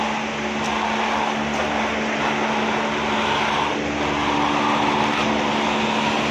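A profile template scraping along a wet gypsum cornice moulding as it is run to shape, in a few swelling strokes, over a steady machine hum.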